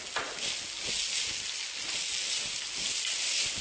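Chopped onion sizzling in hot oil in a clay pot for a tempering, the hiss growing louder about half a second in. A wooden spatula stirs it, with small scrapes and taps against the pot.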